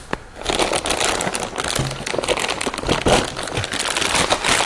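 Clear plastic wrapping crinkling and rustling as a gun part is handled inside it: a dense run of irregular crackles starting about half a second in.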